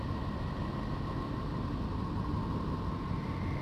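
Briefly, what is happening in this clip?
Neptune's radio emissions converted into sound: a steady, unsettling low rushing noise with two faint held tones above it, like a never-ending storm.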